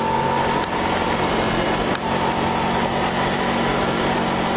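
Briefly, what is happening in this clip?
Honda VFR800 Interceptor's V4 engine running at road speed, its pitch rising and falling gently with the throttle, under a steady rush of wind noise.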